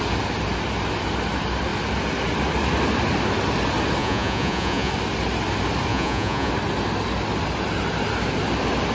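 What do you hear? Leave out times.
Small Adriatic waves breaking and washing up the beach.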